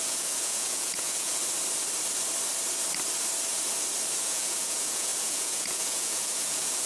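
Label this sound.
hiss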